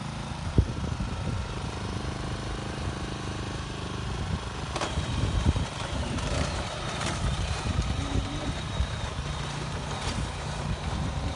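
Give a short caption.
Small single-cylinder engine of a walk-behind rice binder (reaper-binder) running steadily under load while it cuts and ties ripe rice.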